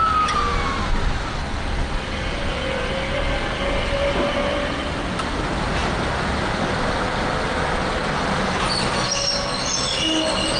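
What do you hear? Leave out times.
Ichibata Electric Railway 1000 series electric train (set 1003F) moving slowly off.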